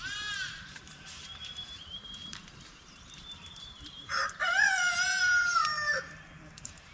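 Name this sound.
rooster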